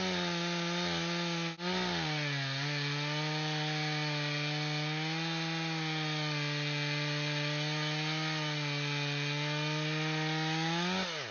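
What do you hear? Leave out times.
Stihl 461 two-stroke chainsaw running at full throttle while cutting through a large log, its pitch sagging and recovering as the chain works through the wood.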